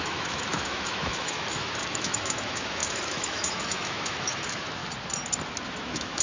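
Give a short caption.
Footsteps crunching and scuffing on a rocky, gravelly trail, with rustling and sharp clicks.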